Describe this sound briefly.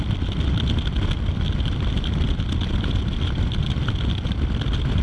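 Wind blowing hard over the microphone of a camera held out of a moving car's window, a steady loud rumble and hiss mixed with road noise.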